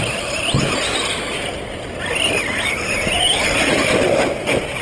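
Radio-controlled off-road trucks racing on dirt: their motors whine, rising and falling with the throttle, over a steady rushing noise.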